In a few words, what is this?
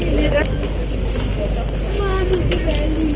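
ferry engine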